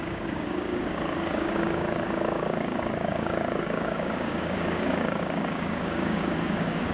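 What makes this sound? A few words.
helicopter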